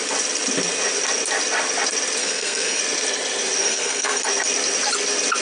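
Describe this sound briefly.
Chicken and vegetables sizzling in a steel wok, a steady hiss, with scattered light knocks of a wooden spatula against the pan as the stir-fry is tossed.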